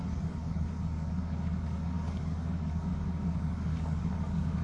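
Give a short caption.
Tata Hitachi 220 excavator's diesel engine running steadily as the machine digs, with occasional sharp knocks as the bucket strikes rock and soil.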